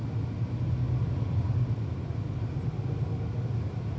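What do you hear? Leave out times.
Cabin sound aboard a NABI 40-SFW transit bus, its Cummins ISL9 inline-six diesel running with a steady low drone.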